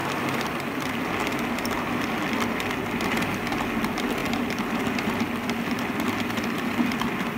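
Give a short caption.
H0-scale model freight train of tank wagons rolling along the track: a steady running hum with scattered light clicks of the wheels over rail joints and turnouts.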